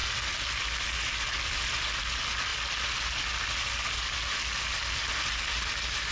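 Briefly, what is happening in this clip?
Breaded chicken pieces pan-frying in shallow shortening in a cast iron skillet: a steady, even sizzle.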